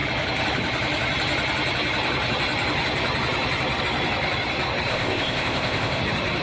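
Heavy lorry engine idling steadily.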